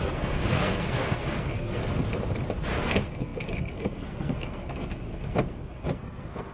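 Hurricane-force wind buffeting the microphone: a steady rush with a heavy low rumble. Short sharp ticks and knocks are scattered through it.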